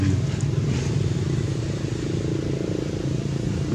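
A steady low engine rumble, like a motor vehicle running nearby.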